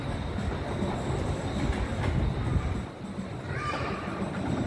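Low rumbling and clatter of a turning carousel platform, which eases sharply about three seconds in, with voices faintly in the background.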